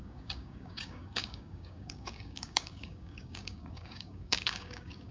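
Thin plastic protective film crinkling and crackling as it is peeled off a new mobile phone, with a few sharp clicks, the loudest about four and a half seconds in.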